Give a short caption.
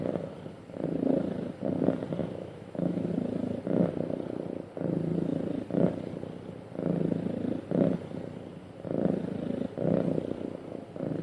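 Domestic cat purring steadily.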